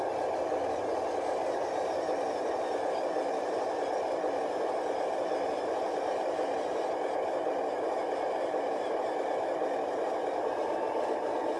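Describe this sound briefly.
Radio-controlled model dump truck running.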